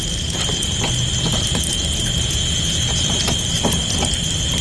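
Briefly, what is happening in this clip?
Motorcycle engine idling with a steady low hum, over a continuous high-pitched whine from night insects.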